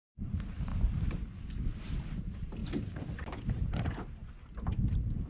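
Wind buffeting the microphone as a low rumble, with scattered light knocks from the boat. Near the start the audio cuts out completely for a fraction of a second, then comes back.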